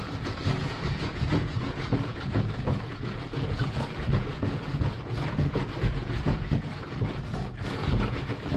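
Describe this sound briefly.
Wire balloon whisk beating a thin liquid cake batter in a large metal mixing bowl: a continuous clatter and scrape of the wires against the metal.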